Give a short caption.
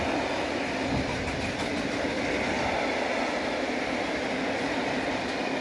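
Freight train of open coal wagons rolling past at speed, steel wheels running on the rails in a steady din.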